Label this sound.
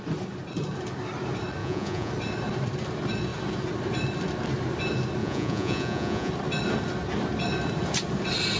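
locomotive horn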